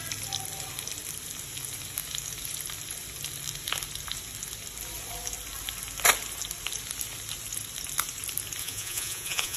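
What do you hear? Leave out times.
Small whole fish frying in oil in a pan, a steady sizzle with frequent sharp pops and spits of oil.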